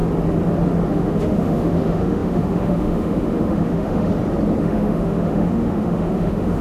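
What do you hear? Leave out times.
A car's engine and tyre noise, heard from inside the cabin as it drives slowly onto a car ferry.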